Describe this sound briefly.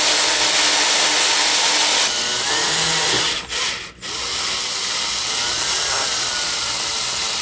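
Cordless drill boring a roll-pin hole through the steel counter shaft nut and into the counter shaft of an International 1066 speed transmission, its motor whining steadily as it cuts. The pitch shifts as the load changes.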